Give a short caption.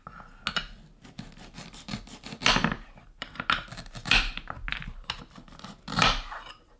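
Wooden toy fruit and vegetables handled on a wooden cutting board: light wooden clicks and knocks, and short velcro rips as pieces are cut and pulled apart.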